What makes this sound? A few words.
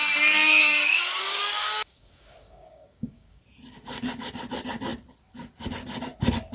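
rotary tool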